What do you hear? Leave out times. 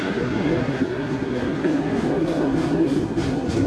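Container freight train rolling past, its wagon wheels clattering over the rail joints.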